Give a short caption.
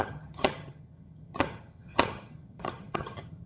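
Chef's knife chopping white cabbage into small cubes on a plastic cutting board.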